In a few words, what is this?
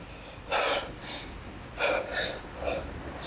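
breathing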